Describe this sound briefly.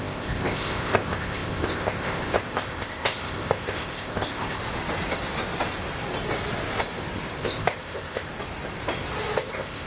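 A long freight train of empty covered hopper cars rolling past: a steady rumble with the steel wheels clicking over the rails.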